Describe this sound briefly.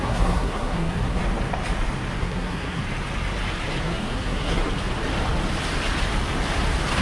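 A vehicle driving slowly through a wet tunnel: steady engine and tyre noise on the puddled floor.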